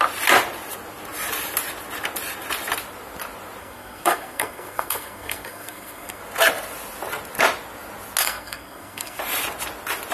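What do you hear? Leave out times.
Plastic body of an Ultra Grind Plus rice grinder being handled and turned over on a tile floor: scattered clicks, knocks and short scrapes.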